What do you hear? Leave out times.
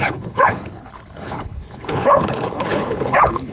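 Dogs barking and yelping: a string of about a dozen short calls at irregular intervals, some bending in pitch like whimpers.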